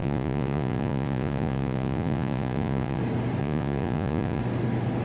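Steady low machine hum with an even hiss behind it, unchanging throughout.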